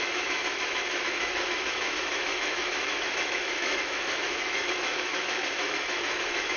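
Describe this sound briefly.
A spirit box sweeping rapidly through radio stations, giving a steady, choppy rush of static. A few brief snatches of voice-like radio sound break through it.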